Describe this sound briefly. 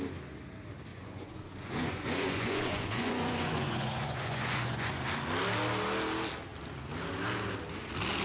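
Monster truck engine revving hard, its pitch climbing and falling again and again, loud throughout.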